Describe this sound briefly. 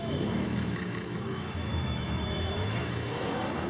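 Motorcycle engines running with a steady low rumble, over the voices of a street crowd.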